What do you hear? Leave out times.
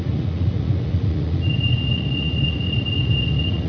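Steady low hum inside a stopped E32000 Marmaray commuter train car.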